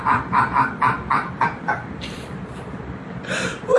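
A person's breathy laughter: a run of short pulses, about four a second, that dies away about two seconds in, followed near the end by a loud voiced outburst.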